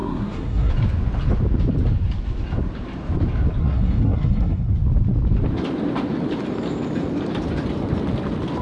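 Strong gusting storm wind buffeting the microphone, a deep rumble with scattered clicks, heaviest for the first five seconds or so and lighter after about six seconds in.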